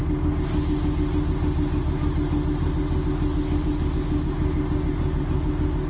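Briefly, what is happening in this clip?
Diesel locomotive engine idling steadily at close range.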